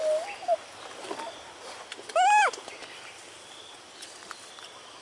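Baby macaque cooing: a wavering call that trails off about half a second in, then one short, loud coo that rises and falls in pitch near the middle.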